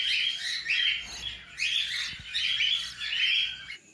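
Cockatiel chicks calling over and over in short, rapid chirps that overlap one another. The calls stop abruptly near the end.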